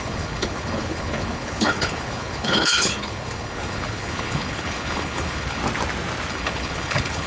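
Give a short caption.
Steady rain falling, with a few sharp knocks and short rustling, scraping bursts from handling raw veal chops on a wooden board.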